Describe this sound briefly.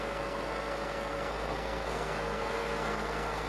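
Tadano Super Z250 truck-mounted crane working: the truck's engine runs steadily, driving the crane's hydraulics while the telescopic boom retracts and raises.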